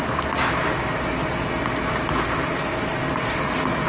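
Tennis balls being struck and bounced on an indoor clay court: about half a dozen sharp, scattered knocks over a steady background hum.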